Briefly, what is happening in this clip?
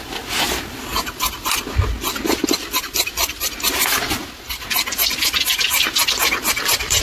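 Fabric shears cutting through folded stretch fabric in runs of quick snips, mixed with the rustle of paper and cloth being handled. It comes in two stretches with a short pause between.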